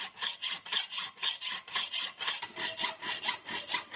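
Hacksaw cutting through angle iron clamped in a vise, in quick, even back-and-forth strokes, about four a second.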